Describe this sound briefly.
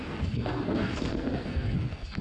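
Mountain bike descending a rough dirt trail, recorded by a GoPro on the bike: a steady rush of tyre noise and wind on the microphone, with frequent knocks and rattles as the bike goes over bumps and rocks.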